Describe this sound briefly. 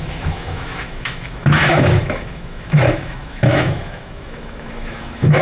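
Large hollow plastic toy building blocks knocking and clacking together as they are pushed onto a stacked tower: about seven separate knocks, some in quick pairs, with a dull hollow thud under each.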